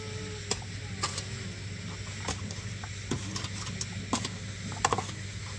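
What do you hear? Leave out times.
Blocklaying work: irregular sharp knocks and scrapes of a shovel working mortar in a steel wheelbarrow and of concrete blocks being set and tapped into place, over a steady low hum, with faint voices now and then.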